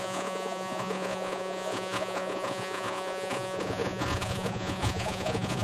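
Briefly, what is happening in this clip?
Rock bouncer buggy's engine revving hard on a steep rocky hill climb, its pitch rising and falling over and over as the throttle is worked.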